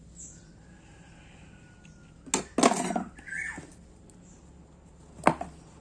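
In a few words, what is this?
bird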